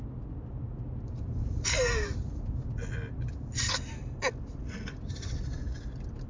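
A man and a woman laughing in short breathy gasps over the steady low rumble of a car cabin on the move.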